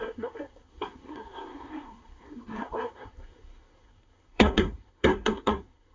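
Metal ladle mashing soft cooked eggplant and chicken in an aluminium pot, with wet, uneven scraping and squelching. A little after the middle, the ladle knocks sharply against the pot about five times in quick succession.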